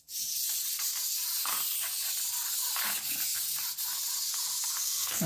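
Small clockwork wind-up motor of a plastic model elephant running down with a steady high whirr and faint ticking from its gears. The motor is fitted the wrong way round, so it drives the legs backwards.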